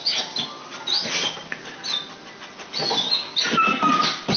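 Dog whining in short, high-pitched squeaks, repeated several times, with a longer falling whine near the end: the anxious whimpering of a dog reluctant to go down the stairs.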